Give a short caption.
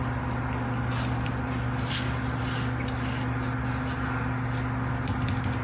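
A steady low electrical hum.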